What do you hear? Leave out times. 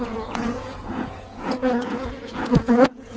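Swarm of honeybees buzzing around an open hive during a frame inspection, the hum wavering in pitch and loudness as bees fly close past. The colony is nervous. A few sharp taps sound over the buzzing.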